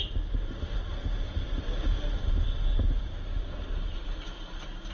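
Wind buffeting the rider's microphone over the low, steady rumble of a Bajaj Pulsar RS200's single-cylinder engine ridden at low speed. A brief double high chirp sounds right at the start.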